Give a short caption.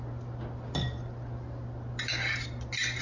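Metal spoon clinking and scraping against a metal measuring cup as cottage cheese is spooned out into a glass bowl: two single clicks.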